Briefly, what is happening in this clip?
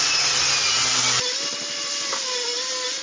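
Electric angle grinder with a knotted wire cup brush spinning up suddenly and wire-brushing a weld on steel tubing, with a steady high whine.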